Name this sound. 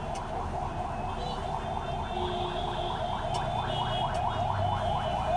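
frying food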